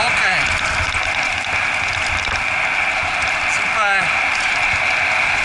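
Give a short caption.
Wheels of a dryland dog-training cart pulled by a husky team rolling fast over a dirt forest trail.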